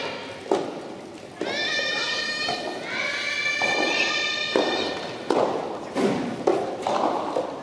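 Two drawn-out, high-pitched shouts of encouragement in a large reverberant hall, each held for one to two seconds. Scattered sharp thuds of a soft tennis ball bouncing on the wooden court floor.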